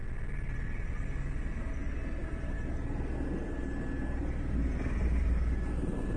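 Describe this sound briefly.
Aircraft engine running steadily, heard from inside the cabin.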